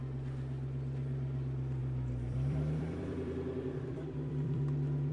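Bugatti Type 57 SC Atalante's supercharged straight-eight engine running as the car pulls away at low speed. The revs rise about halfway through, then hold steady at the higher note.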